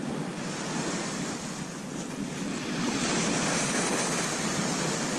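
Sea surf washing onto a sandy beach, with wind buffeting the microphone. A wave swells and breaks about three seconds in, the loudest moment, then dies back to a steady wash.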